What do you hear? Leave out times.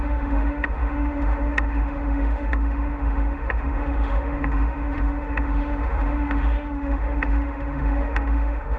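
Wind buffeting the microphone of a GoPro on a moving bicycle, with a steady hum and frequent light ticks and rattles from the bike rolling over pavement.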